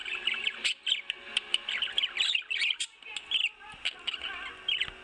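Pet budgerigar chattering: a rapid run of short, squawky chirps that stops about five seconds in.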